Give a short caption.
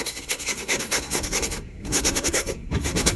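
Bristle paintbrush scrubbing acrylic paint across a stretched canvas in quick, short back-and-forth strokes, blending the paint, with brief pauses.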